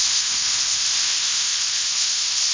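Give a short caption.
Quartered cherry tomatoes frying in olive oil in a non-stick pan on full heat: a steady, even sizzle.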